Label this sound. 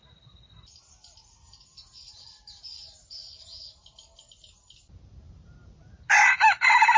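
rooster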